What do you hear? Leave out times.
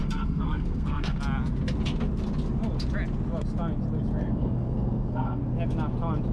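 Interior drone of a Morris Minor's small four-cylinder engine and road noise inside the cabin while driving, heard under a man's talking.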